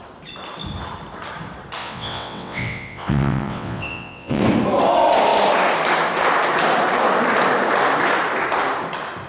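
Table tennis rally: the celluloid ball clicking off bats and table, with short squeaks of shoes on the hall floor and a thud about three and a half seconds in. From about four and a half seconds in, as the rally ends on match point, louder clapping and shouting in the hall.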